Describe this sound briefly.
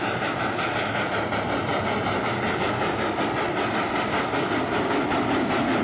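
New Hope & Ivyland #40, a 2-8-0 Consolidation steam locomotive, working hard on a runby, its stack exhaust beating rapidly and growing louder as it approaches.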